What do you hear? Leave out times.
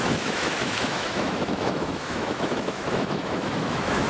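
Wind and rushing sea water on board a fast-sailing IMOCA 60 ocean-racing yacht, with waves breaking along the hull and wind buffeting the microphone.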